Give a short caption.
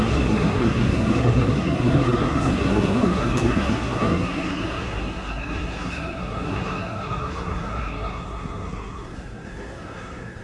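Typhoon Hato's gale and heavy rain.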